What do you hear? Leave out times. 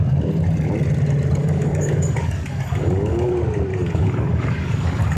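A group of motorcycle engines running and riding slowly past in a line, making a steady low rumble, with people talking over it.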